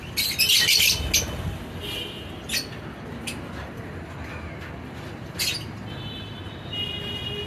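Lovebirds chirping and squawking in short, sharp, high calls, with a loud cluster of shrill squawks about half a second in and a longer held call near the end.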